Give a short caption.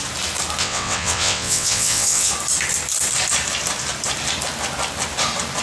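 Rabbit chewing leafy greens: faint, irregular crisp crunching clicks and leaf rustles, coming in quick clusters.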